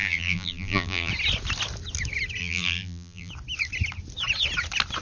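A flock of young chickens peeping in quick, short, high calls while feeding, with a few faint taps of beaks on the plastic feeder.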